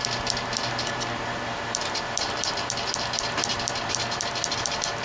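Eye servo of a hobby robotic head stepping the eyes around under wireless control: a regular run of small, sharp ticks, about four a second, with a short break about a second in. A faint steady hum runs underneath.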